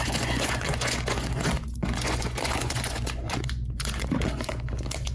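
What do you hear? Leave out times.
A hand rummaging through crinkle-cut shredded paper filler in a cardboard box, an irregular rustling and crinkling with a couple of short pauses.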